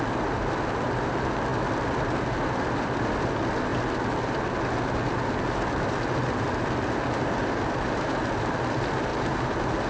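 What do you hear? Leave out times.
Steady low rumble of a vehicle in motion, even and unbroken throughout.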